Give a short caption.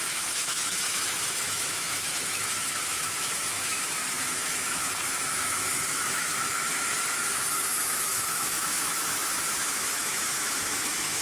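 Several Märklin H0 model trains running on stamped-steel M-track: a steady metallic rolling hiss of wheels on the metal rails, with a faint steady motor whine underneath.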